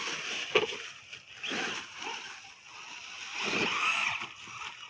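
Electric RC monster truck running in surges across a leaf-covered lawn, its tyres rustling through dry leaves, with a sharp knock about half a second in.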